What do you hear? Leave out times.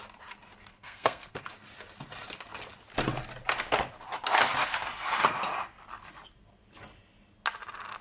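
Cardboard craft-kit box being opened and unpacked by hand.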